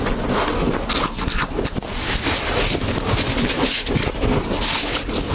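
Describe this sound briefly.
Powdery freezer frost ice crunching close to the microphone, a dense, unbroken run of crackles.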